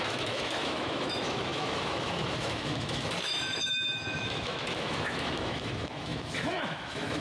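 Metal roll-up warehouse door clattering loudly as it is raised, with a brief high screech about three and a half seconds in.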